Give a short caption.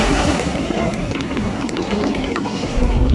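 Water lapping and splashing against a small craft on a lake, with scattered small clicks and a steady low hum underneath.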